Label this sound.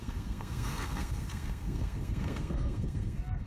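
wind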